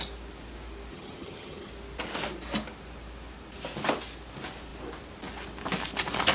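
Paper instruction sheets rustling as they are lifted out of a cardboard box and unfolded by hand, in several short bursts with a busier stretch near the end.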